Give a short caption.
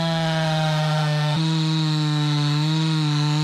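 Two-stroke chainsaw on a chainsaw mill ripping a trembling aspen log into one-inch boards.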